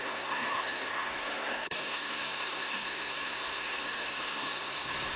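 Steady hiss of compressed-air assist blowing from the nozzle of a Comgrow Z1 Pro 20 W diode laser head as it cuts hardwood plywood. The hiss drops out for an instant about two seconds in, and a low hum joins it about five seconds in.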